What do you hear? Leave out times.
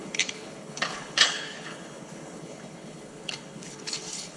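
Scattered clicks and metallic clinks of hand tools and parts being handled under a car.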